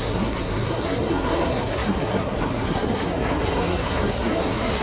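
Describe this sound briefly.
Vintage Manx Electric Railway tramcar running along the track, heard from on board: a steady, loud rumble of the wheels on the rails.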